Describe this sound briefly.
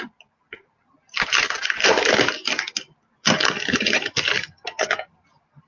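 Foil-plastic wrapper of a baseball card pack crinkling as it is torn open and pulled off the stack of cards, in several bursts of crackling with short pauses between.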